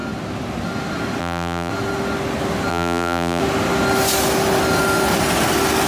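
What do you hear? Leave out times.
Automated garbage truck approaching with a steady whine that grows louder. After a sudden change it is running close by while its hydraulic arm lifts a cart.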